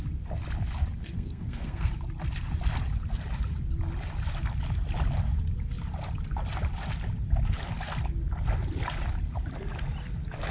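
Footsteps splashing through shallow floodwater among rice stubble, an irregular run of wet sloshing steps under a steady low rumble.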